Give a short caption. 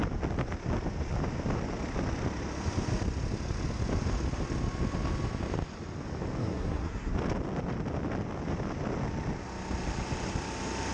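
Go-kart engine running at racing speed, heard from a camera mounted on the kart, under heavy wind and rushing noise; the engine note rises and falls as the kart goes through the corners.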